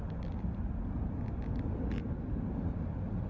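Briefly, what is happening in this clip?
Twin-engine jet airliner climbing out after takeoff, its engines giving a deep steady rumble that slowly fades as it moves away.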